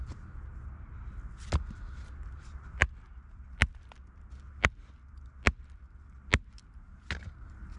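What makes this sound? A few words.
rocks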